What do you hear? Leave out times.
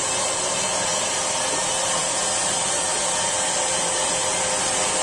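Large vertical band saw running steadily with a high-pitched whine as it cuts a log lengthwise.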